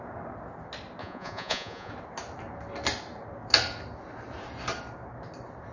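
Irregular metallic clicks and light creaks from a threaded-rod headset press on a bicycle head tube as its nut, washers and wrench are worked, the loudest click about four seconds in.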